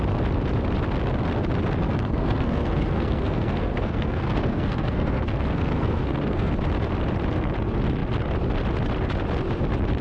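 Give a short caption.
Steady wind rush buffeting the microphone at riding speed on a Can-Am Ryker 900, with the three-wheeler's running and road noise underneath.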